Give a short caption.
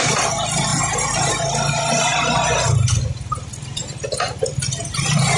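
Motorcycle engine running while riding over a rough dirt road, with wind and rattling.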